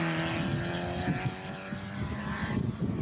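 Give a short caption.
Race car engines accelerating hard up a hill climb. The pitch climbs through each gear and drops at each shift, over and over as the cars come past.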